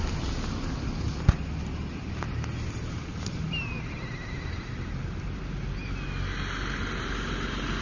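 Outdoor ambience: a steady low rumble like an engine running, with one sharp knock about a second in and two brief high falling chirps a few seconds apart.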